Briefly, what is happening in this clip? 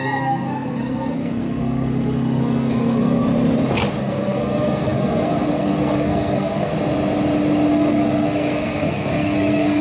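České dráhy class 162 electric locomotive pulling a passenger train slowly away.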